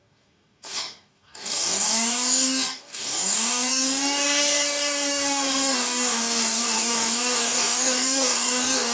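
An RC boat's electric motor and propeller whirring in a jar of guava and water, blending it into juice. After a short blip, the motor spins up with a rising whine, stops briefly, then spins up again and runs steadily at a high whine that wavers slightly as the propeller churns the fruit.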